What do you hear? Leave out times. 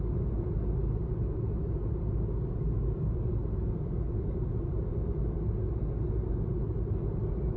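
Steady engine and airflow noise inside the cabin of an Airbus A220-300 climbing out, from a seat beside its Pratt & Whitney PW1500G geared turbofan: a deep rumble under a steady hum, unchanging throughout.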